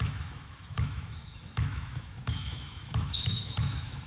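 Basketball being dribbled on a hardwood court, a bounce roughly every three-quarters of a second, with short high squeaks of sneakers on the floor between the bounces.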